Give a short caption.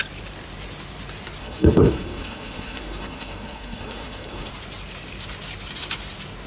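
Scattered knocks and taps from kitchen things being handled on a work surface.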